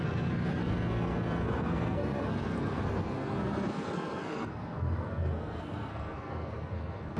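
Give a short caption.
Outdoor street noise at a roadside gathering: a motor vehicle running close by.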